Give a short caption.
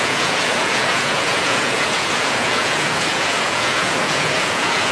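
A steady, even hiss at one unchanging level throughout, with no distinct strokes, tones or rhythm.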